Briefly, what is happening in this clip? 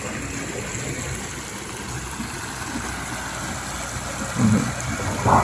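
Muddy water rushing and gurgling steadily through a freshly dug earthen drainage channel between two ponds.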